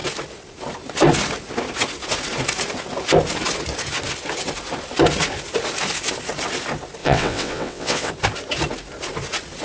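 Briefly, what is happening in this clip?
A V-belt being worked onto a lathe's multi-groove V-belt pulley by turning the pulley by hand.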